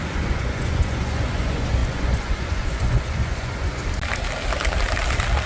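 Rain falling steadily, with a low rumble of strong wind buffeting the microphone; from about three and a half seconds in, scattered sharp ticks of drops hitting close by.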